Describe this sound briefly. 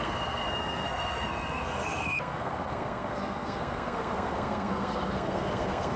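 Auckland AM class electric multiple unit braking into the station, its motor whine falling in pitch.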